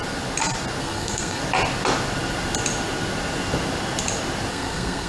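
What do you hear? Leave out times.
Scattered clicks of a computer mouse.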